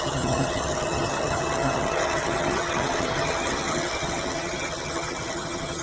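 Subliminal audio track: a dense, hiss-like noise bed with several sustained droning tones, its loudness pulsing irregularly.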